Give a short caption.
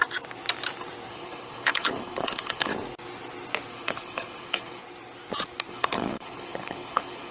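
Small hard plastic toy pieces being handled.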